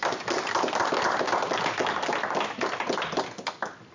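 Audience applauding at the end of a talk: a burst of hand clapping that starts right away, is fullest in the middle, and thins to a few scattered claps near the end.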